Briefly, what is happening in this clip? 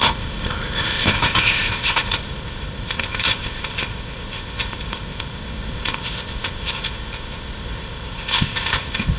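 Scored, pleated paper being handled and pressed flat on a cutting mat.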